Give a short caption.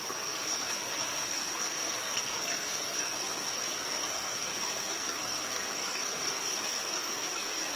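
Steady insect chorus: an unbroken high, even trill from crickets or similar insects, over a constant rushing hiss like running water.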